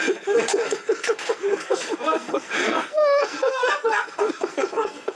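People laughing hard, in quick rhythmic ha-ha-ha pulses, with a higher wavering laugh about three seconds in.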